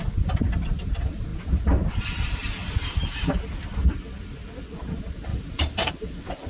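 SkyTrak telehandler's diesel engine idling with a low rumble, with sharp metal clinks and knocks as the work platform on its forks is chained on, the loudest about six seconds in. A short hiss rises and stops about two seconds in.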